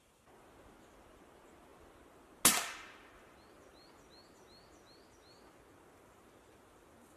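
A single shot from a scoped air rifle fired from the prone position, a sharp crack about two and a half seconds in that dies away quickly.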